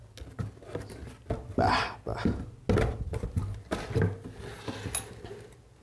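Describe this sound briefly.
Cardboard packaging being handled: box flaps and a cardboard insert rustling and scraping while a small bench vise is lifted out of its box.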